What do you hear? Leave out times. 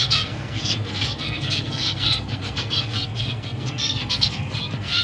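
A flock of zebra finches chattering non-stop in an aviary: a dense, busy mix of short high calls, with a steady low hum underneath.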